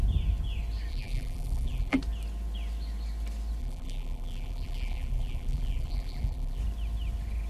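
Outdoor bush ambience: short, high falling chirps repeat a few times a second, with one sharp falling call about one and a half seconds in, over a low rumble.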